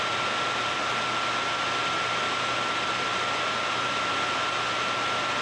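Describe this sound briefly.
Steady aircraft jet-engine noise: an even hiss with a constant high whine running through it, unchanging throughout.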